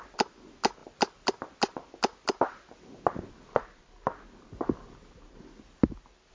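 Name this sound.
paintball marker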